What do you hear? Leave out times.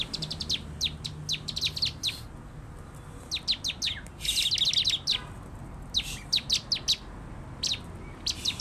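Bar-winged prinia (ciblek) calling.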